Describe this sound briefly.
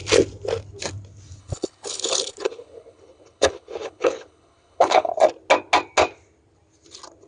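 Hands handling small plastic containers: irregular clicks, taps and knocks.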